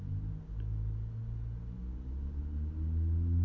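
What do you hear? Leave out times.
A low mechanical hum with a few steady tones, swelling and rising slightly in pitch.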